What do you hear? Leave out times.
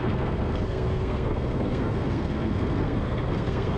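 Car driving along at a steady level: continuous engine and road noise with a low hum.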